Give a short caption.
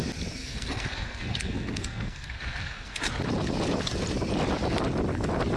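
Wind buffeting the microphone of a camera on a mountain bike riding down a dry dirt trail, with tyre rumble and sharp clicks and rattles from the bike over the rough ground.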